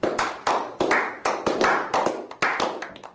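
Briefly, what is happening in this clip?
A slow clap by several people.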